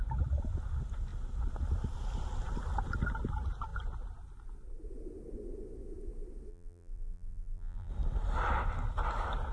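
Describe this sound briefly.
Muffled water noise around a camera held in shallow water.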